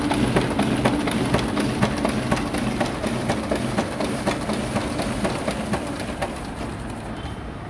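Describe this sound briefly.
Canon imageRUNNER Advance 6255 copier's automatic document feeder pulling a stack of originals through the scanner: a fast run of clicking and whirring as sheet after sheet goes through.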